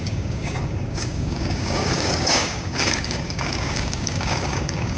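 Scattered small clicks and rustles of cables and a hand tool being handled at radar equipment wiring, over a steady low hum, with one sharper click about two and a half seconds in.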